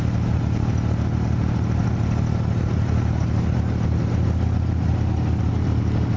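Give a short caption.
A wooden creek boat's engine running steadily under way, a constant low drone with no change in speed.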